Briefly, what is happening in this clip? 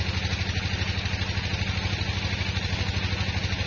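Large band sawmill running steadily while sawing through a big hardwood log: an even, unbroken machine drone.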